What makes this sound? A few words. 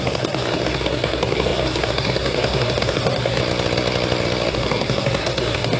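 tiller engine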